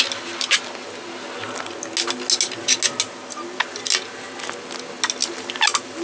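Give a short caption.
Several people slurping brewed coffee from small tasting cups in many short, sharp, irregular sips, with lip smacks between them, over a faint steady hum.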